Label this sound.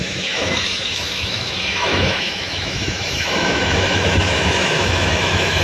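tractor engine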